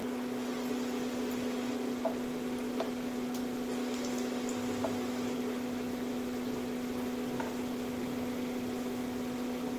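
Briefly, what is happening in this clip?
Steady electrical hum of a Philips induction cooktop running, over a low sizzle of bread pakoras frying in oil in a kadhai. A few light clicks of a spatula against the pan.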